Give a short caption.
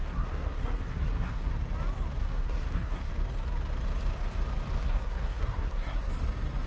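Steady low rumble of road vehicles' engines, with faint voices of people talking.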